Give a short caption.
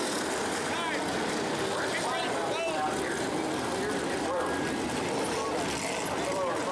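Tour-Type modified race car engines running at low speed, their pitch rising and falling slowly, with indistinct voices in the background.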